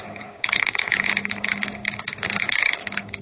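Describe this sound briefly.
A metal knife stirring thick frosting in a square glass dish, clinking and scraping against the glass in rapid runs of light clicks.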